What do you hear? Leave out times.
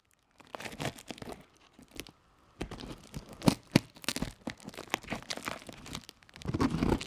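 Layers of packing tape on a cardboard parcel being picked at and pulled off by hand: irregular bursts of tape tearing and crinkling, with short pauses.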